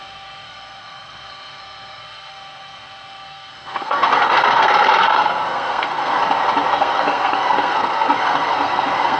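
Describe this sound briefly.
Bachmann Class 37 model locomotive's factory-fitted DCC sound decoder, played through a 35x20x7mm double iPhone speaker, running a diesel engine start-up: a steady faint hum.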